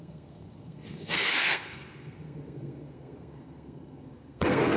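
Shotgun brand Pig Lit sky rocket launching with a short, loud whoosh about a second in. About three seconds later its break goes off with one sharp bang that dies away slowly.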